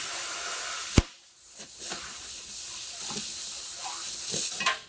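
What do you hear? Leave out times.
Oxy-acetylene cutting torch cutting a hole through the steel end of an old air compressor tank.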